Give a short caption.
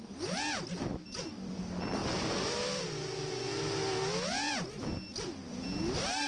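Quadcopter drone's electric motors whining over rushing air, the pitch swooping sharply up and down several times as the throttle is punched and cut.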